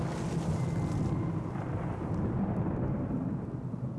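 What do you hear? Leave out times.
Thunder.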